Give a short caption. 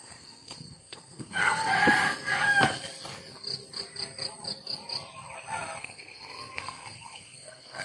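A rooster crowing.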